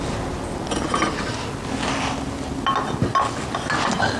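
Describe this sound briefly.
Irregular metallic clicks and clinks of pliers working a spring hose clamp as a transmission oil hose is worked off the external CVT oil filter, over a low steady hum.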